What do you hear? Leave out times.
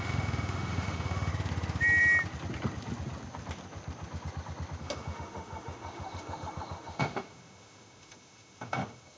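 Auto rickshaw's small engine running as it approaches, growing louder.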